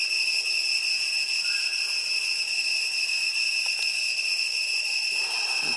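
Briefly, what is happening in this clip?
Steady high-pitched drone of insects in the trees: one even, unbroken whine with overtones that never changes.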